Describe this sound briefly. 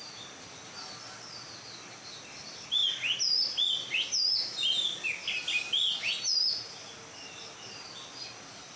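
Birds chirping in four bouts of quick, short chirps, each note dropping in pitch, with quieter stretches of background between the bouts.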